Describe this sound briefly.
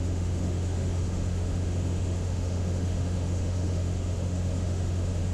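Single-engine Cessna's piston engine and propeller running steadily, heard inside the cabin: a loud low hum holding one pitch, with no change in power.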